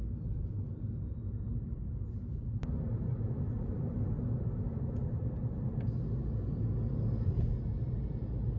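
Steady low rumble of a car travelling at speed, road and engine noise heard from inside the vehicle.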